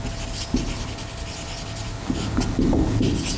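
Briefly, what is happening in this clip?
Marker pen writing on a whiteboard.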